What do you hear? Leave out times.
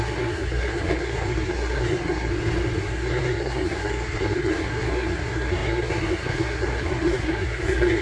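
Sunlu Terminator 3 FDM 3D printer running mid-print: a steady machine hum with several constant tones from its fans and stepper motors.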